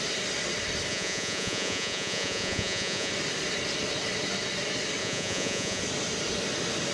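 Steam locomotive blowing off steam: a loud, steady hiss.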